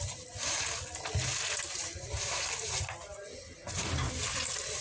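Hands kneading and squeezing a raw minced-meat filling with onion, chili and blended tomato in a bowl: faint, repeated squelching strokes.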